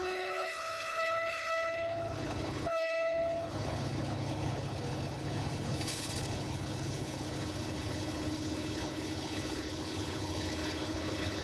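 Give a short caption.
Locomotive-hauled passenger train approaching and passing, its engine growing steadily louder.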